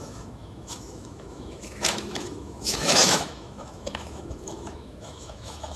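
Hand digging and scraping through soil in a tin-can pot: a few short, rough scrapes and rustles, the longest and loudest about two and a half seconds in.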